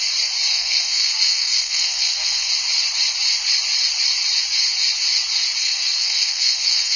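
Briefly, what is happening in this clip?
A dense chorus of insects: a steady, high-pitched buzzing hiss with a fast flicker that never lets up.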